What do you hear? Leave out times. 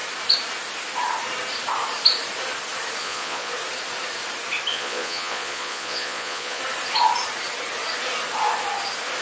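Many bees buzzing among the blossoms of a flowering tree, a steady even drone.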